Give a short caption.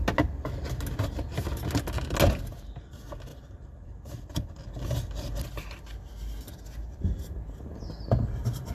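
Plastic trim on a dash-top gauge pod being pried apart with a plastic trim removal tool: scraping and clicking plastic.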